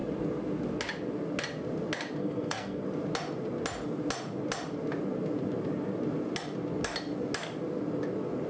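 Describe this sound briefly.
Hand hammer striking red-hot rebar on a steel anvil, drawing the bar out.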